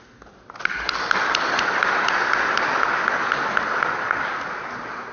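Audience applauding, starting about half a second in and dying away near the end, with a number of sharp individual claps standing out.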